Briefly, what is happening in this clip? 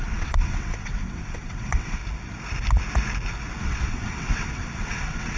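A horse moving fast along a soft, leaf-covered forest track: muffled hoofbeats under a steady rush of wind on the microphone, with about six sharp clicks scattered through it.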